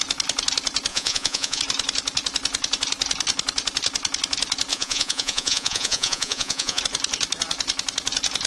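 Petter stationary diesel engine running steadily on pure jatropha oil: a fast, even knocking beat with a steady hum underneath.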